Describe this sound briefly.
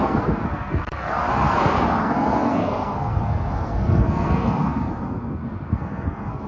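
Road traffic passing close by on a highway, several vehicles in turn, each one's tyre and engine noise swelling and fading.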